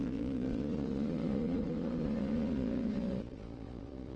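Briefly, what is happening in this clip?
Motorcycle engine running at road speed over wind rush.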